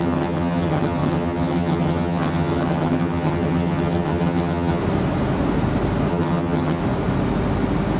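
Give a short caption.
E3-700 Genbi Shinkansen train standing at the platform with a steady hum.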